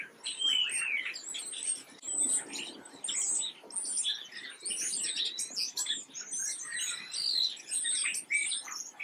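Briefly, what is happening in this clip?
A flock of house sparrows chirping: many short, overlapping chirps that go on without a break.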